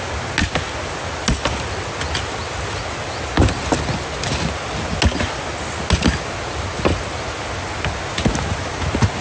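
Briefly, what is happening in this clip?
An axe chopping old wooden planks into firewood. About a dozen sharp, irregular blows, a few coming in quick pairs.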